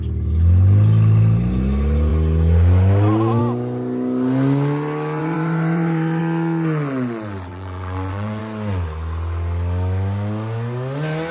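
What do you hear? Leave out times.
Ford Fusion engine revving hard under a burnout as its driven front wheel spins on top of a vending machine.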